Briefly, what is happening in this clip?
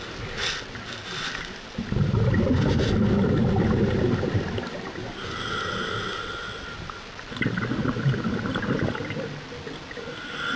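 Scuba diver breathing through a regulator underwater.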